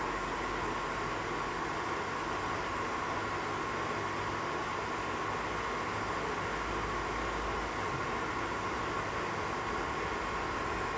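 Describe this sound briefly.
Lagun FTV-2 CNC knee mill running a program, its table axes moving: a steady machine hum and noise with a high whine that wavers slightly in pitch.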